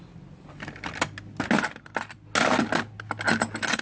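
Metal hand tools (sockets, wrenches, screwdrivers and pliers) clinking and rattling against each other in a plastic toolbox as a hand rummages through them. Sparse clicks about a second in grow into a busier clatter through the second half.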